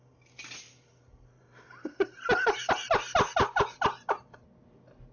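Men laughing hard: a rapid run of about a dozen 'ha' bursts, about four a second, from about two seconds in to about four and a half seconds. A short breathy hiss comes under a second in.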